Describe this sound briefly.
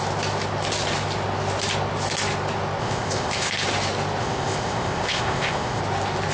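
Paper rustling as notebook pages and collage pieces are handled: scattered short crisp rustles.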